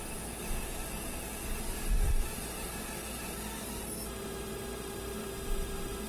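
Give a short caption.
20 W fiber laser marking anodized aluminum: a steady, drill-like high-pitched buzz from the galvo scanner and laser pulsing.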